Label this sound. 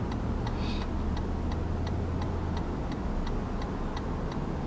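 turn signal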